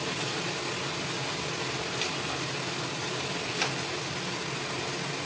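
Sweet potato slices frying in oil and melted sugar in a wok, a steady sizzle over a constant mechanical hum. A metal spatula clicks against the wok twice, about one and a half and three and a half seconds in.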